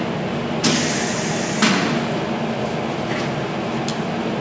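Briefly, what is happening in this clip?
MIG welding on steel tube.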